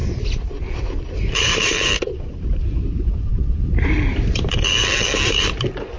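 A big-game conventional reel buzzing in two bursts, one short and one longer, as line runs off against the drag under a hooked bull shark. Under it runs a steady low rumble of wind and boat, with a few sharp knocks.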